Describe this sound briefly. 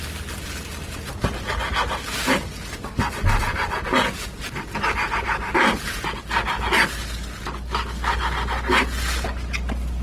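Chef's knife cutting a gimbap roll on a wooden cutting board.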